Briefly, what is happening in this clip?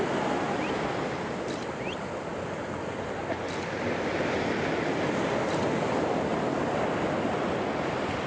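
Ocean surf washing onto the beach, with wind buffeting the microphone.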